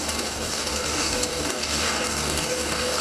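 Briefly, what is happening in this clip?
Stick-welding arc with a 7018 low-hydrogen electrode.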